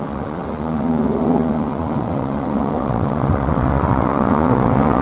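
Freight cars rolling along the track: a steady rumble of steel wheels on rail that slowly grows louder.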